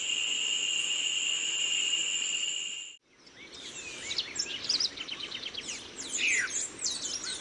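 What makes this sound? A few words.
birds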